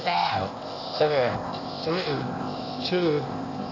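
A man's voice counting down the last seconds of a rocket launch countdown, one short number about every second, over steady background noise.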